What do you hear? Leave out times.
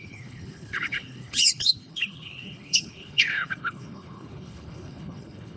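Oriental magpie-robin singing: loud, sharp whistled notes and quick rising and falling sweeps, in irregular bursts with short pauses between.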